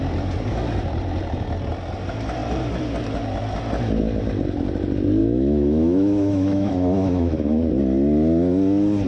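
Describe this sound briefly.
Dirt bike engine under way on a trail.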